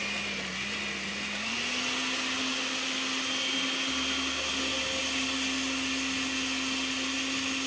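Countertop electric blender running, liquefying a chile marinade of rehydrated dried chiles, garlic, orange juice and cooking liquid. Its motor is a steady hum that steps up in pitch about one and a half seconds in and then holds.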